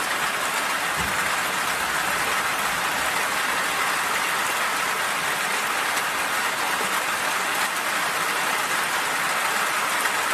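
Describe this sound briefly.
Steady rain falling, drops spattering on wet hard surfaces as an even hiss.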